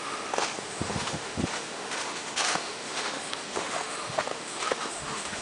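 Footsteps crunching through dry leaf litter and twigs on a forest trail, an irregular run of short crunches as someone walks at a steady pace.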